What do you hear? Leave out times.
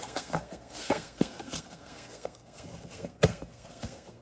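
Plastic wrapping crinkling and rustling as a wrapped mug is handled and packed into a cardboard box, with many sharp clicks and knocks.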